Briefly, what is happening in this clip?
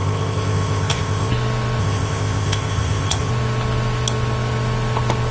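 A handful of sharp computer-mouse clicks at irregular intervals, over a steady low electrical hum.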